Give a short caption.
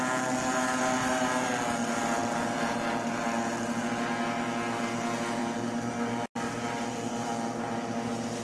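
Engines of a large radio-controlled model Lockheed Super Constellation running as it taxis, several engine notes sounding together.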